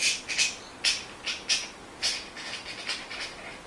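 A man stuttering in a block on the first sound of "trying": a run of short, breathy "t" bursts, about two a second, with no voice in them, before the word comes out.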